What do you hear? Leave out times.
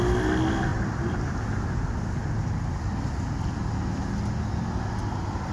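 BMW R1200GS Adventure's liquid-cooled boxer twin running.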